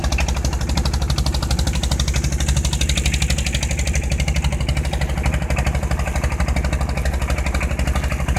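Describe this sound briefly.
Engine of a small wooden boat running steadily as the boat travels under way.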